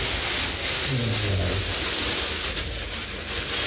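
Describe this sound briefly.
Shop room tone.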